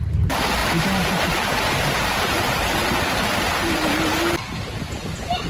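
Rushing stream water, a steady hiss that starts abruptly about half a second in and cuts off suddenly after about four seconds. A faint voice sounds underneath, and a voice is heard again near the end.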